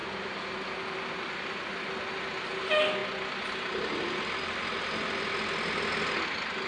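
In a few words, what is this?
bus engine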